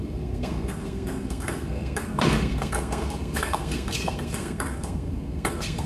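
Table tennis ball clicking off rubber paddles and the table during a practice rally, with one louder knock about two seconds in. The strokes come thick and fast in the last couple of seconds.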